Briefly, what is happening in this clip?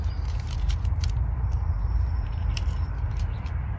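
Gloved fingers smoothing sealing paste over a crack in a concrete wall, giving scattered scraping clicks over a steady low outdoor rumble.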